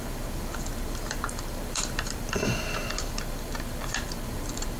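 Light plastic clicks and ticks from the snap-fit clips of a white plastic Raspberry Pi case being pried at by fingers to release the top. The sharpest click comes about two seconds in and another just after four seconds.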